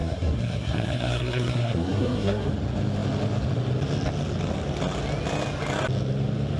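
Demolition derby car engines running hard and revving, heard loud through a hood-mounted camera, with a couple of sharp bangs from collisions, about two and a half seconds in and near the end. The sound changes abruptly about five and a half seconds in.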